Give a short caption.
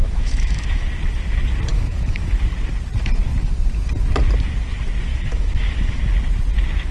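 Wind buffeting the camera microphone over water lapping against a plastic kayak hull, with a few short knocks.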